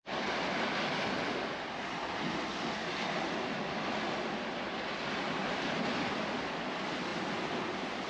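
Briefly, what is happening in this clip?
Small sea waves breaking on a sandy shore.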